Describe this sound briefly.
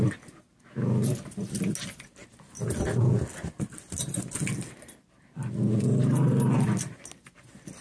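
Two dogs growling in a play fight while tugging at and wrestling over a stuffed toy.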